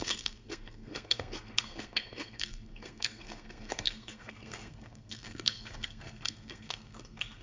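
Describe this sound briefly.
Close-miked chewing and biting of deep-fried puri with dahi bhalla: wet mouth sounds and crisp crunches.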